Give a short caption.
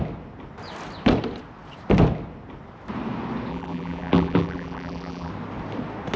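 A BMX bike thudding and clunking as it is hopped, landed and ridden onto a kicker ramp on wet concrete: about a dozen sharp knocks, some in quick pairs, over a steady background hiss.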